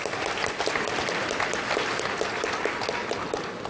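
Audience applauding, with one or two nearby clappers standing out as sharp, evenly paced claps over the crowd's spread of many hands; the applause dies away near the end.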